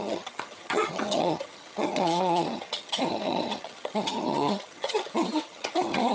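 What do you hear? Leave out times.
Black Bedlington Terrier puppy making a string of about eight drawn-out, wavering whining and grumbling noises at an English Bull Terrier through the bars of its crate, with light ticks between the calls.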